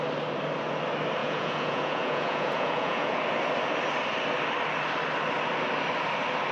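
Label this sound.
jet engine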